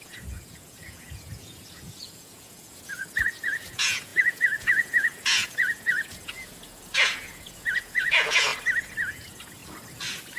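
Vervet monkey alarm calls, the sign of a predator nearby: from about two and a half seconds in, runs of quick, high chirps, about five a second, broken by several short, harsh barks.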